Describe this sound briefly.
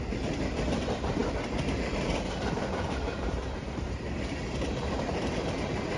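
Cars of a mixed freight train rolling past: a steady, unbroken rolling noise of steel wheels on the rails.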